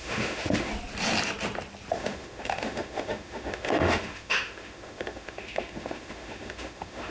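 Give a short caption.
A pick working around an LED taillight's plastic lens to pry it out of its hardened factory sealant: small scraping and handling noises with several sharp clicks and cracks.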